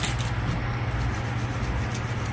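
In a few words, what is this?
plastic toy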